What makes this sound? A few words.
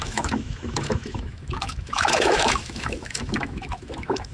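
water splash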